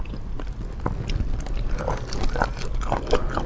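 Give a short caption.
Close-miked eating: biting and chewing snail meat pulled from the shell, wet mouth sounds broken by many irregular sharp clicks and crackles.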